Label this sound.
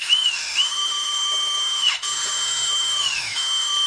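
cordless drill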